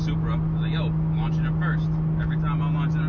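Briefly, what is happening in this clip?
Modified Mk5 Toyota Supra engine, fitted with an aftermarket downpipe, intake and charge pipe, accelerating hard, heard from inside the cabin. The revs climb, dip briefly and climb again.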